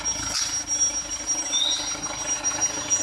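Toyota Hilux pickup's engine running low and faint as the truck crawls forward, under a thin steady high tone. One sharp click comes about half a second in and a short chirp about one and a half seconds in.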